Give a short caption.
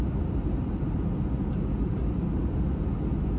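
Steady cabin noise inside an Airbus A321 airliner in flight: an even, deep rumble of engines and airflow with a faint low hum.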